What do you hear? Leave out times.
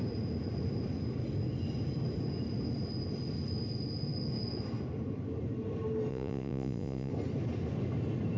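Empty RJ Corman bulkhead flatcars of a freight train rolling past, a steady noise of wheels running on the rails.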